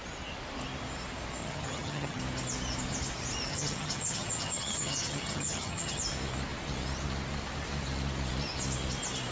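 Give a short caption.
Hummingbirds at a feeder: high-pitched chipping twitters in repeated bursts, over a low hum that comes and goes, the sound of their hovering wings.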